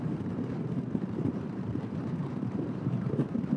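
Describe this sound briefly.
Steady wind rush and road rumble of a 2015 Honda PCX150 scooter riding at highway speed, with no distinct engine note standing out.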